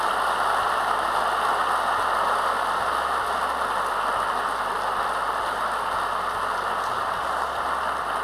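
Audience applauding in a large hall, swelling up quickly and then holding steady.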